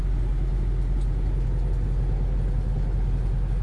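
Steady low drone of a semi truck's diesel engine and road noise, heard inside the cab while cruising at highway speed, about 62 mph.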